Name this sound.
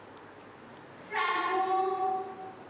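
voice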